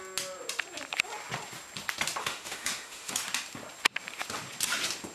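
Puppies and a larger dog running and scrabbling on a hard vinyl-tile floor, their claws clicking in quick, irregular taps, with one louder knock about four seconds in. A puppy whines briefly at the very start.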